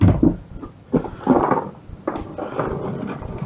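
A kitchen cupboard being opened and a plastic container handled and knocked against a bin as vegetable trimmings are tipped out: a series of separate knocks and short scrapes, the loudest near the end.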